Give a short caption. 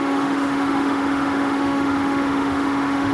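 Puli pitha dumplings sizzling as they shallow-fry in hot oil, over the steady electrical hum of an induction cooktop.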